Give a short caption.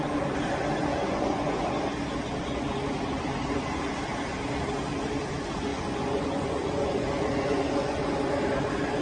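Steady jet engine noise: a constant roar with a hum of several held tones.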